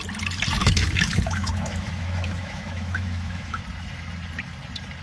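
Water draining from a filled sink down an open basket-strainer plug hole, trickling and gurgling steadily. There are a few sharp clicks and knocks in the first second or so as the plug is pulled.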